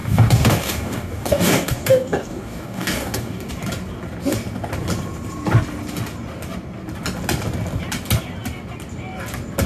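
Two sheepadoodles playing rough together: scattered clicks and scuffles of claws and paws on a rug and hardwood floor.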